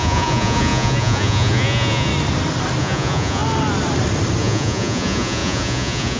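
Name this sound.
freight train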